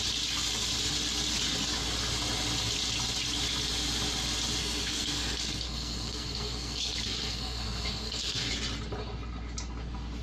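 Kitchen faucet running into a sink, its stream splashing over a sheet of rice paper held underneath to wet it. The water shuts off about eight and a half seconds in, leaving a few small taps and drips.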